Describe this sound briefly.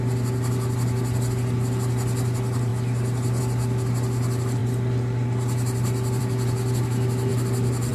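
No. 2 graphite pencil scratching across sketch paper in shading strokes, over a steady low hum.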